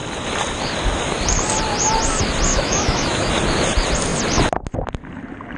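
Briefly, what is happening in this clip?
Ocean surf rushing and a wave breaking right at the microphone at water level.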